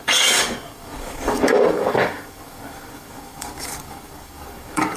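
Pencil scratching a short mark onto an oak workpiece, followed by a few sharp clicks of hand tools being handled on the bench.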